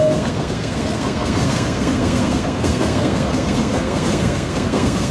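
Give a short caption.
Freight train cars rolling past close by, with a steady rumble of steel wheels on the rails.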